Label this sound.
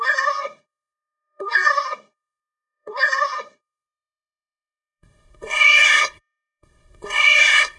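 cat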